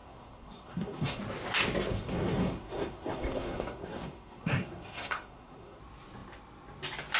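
LG Wing smartphone being handled: a series of sharp clicks and taps, the loudest about one and a half seconds in and two close together near the end, with some rustling between.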